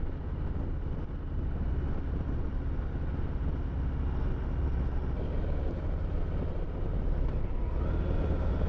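2023 Harley-Davidson Heritage Classic 114's Milwaukee-Eight 114 V-twin running steadily while riding, with wind rushing over the microphone.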